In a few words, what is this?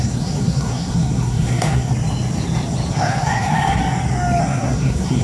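rooster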